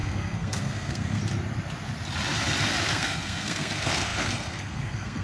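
Wind noise outdoors, a steady rushing that swells for about two seconds midway, with a few faint clicks.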